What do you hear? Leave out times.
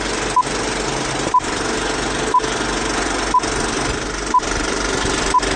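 Film projector running with a steady mechanical rattle.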